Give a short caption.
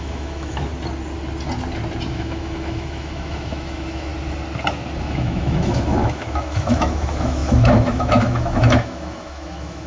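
Tracked hydraulic excavator's diesel engine running steadily under load while it digs.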